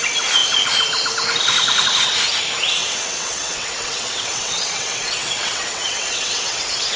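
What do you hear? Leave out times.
Several wild birds singing and calling, with repeated chirps and rapid trills, over a steady high insect note.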